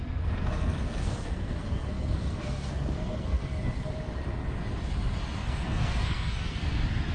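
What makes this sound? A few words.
city traffic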